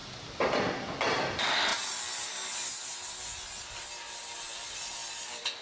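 Angle grinder grinding a steel auger flighting extension to fit, a steady high hiss that starts about one and a half seconds in, after a couple of short scraping strokes of metal.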